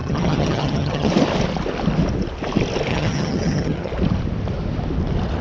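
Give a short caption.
Wind buffeting the action camera's microphone in uneven gusts, over shallow sea water lapping around a wading angler.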